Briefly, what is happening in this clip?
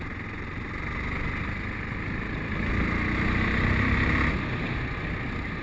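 Yamaha XT660Z Ténéré single-cylinder motorcycle engine running steadily while being ridden, heard from an onboard camera.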